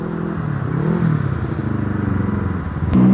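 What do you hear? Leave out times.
Motor vehicle engines on a road, in three edited stretches: a steady engine hum.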